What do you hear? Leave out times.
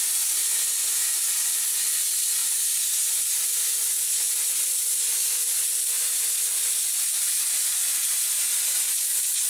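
Plasma cutter cutting sheet metal: a loud, steady air hiss with one faint constant whine.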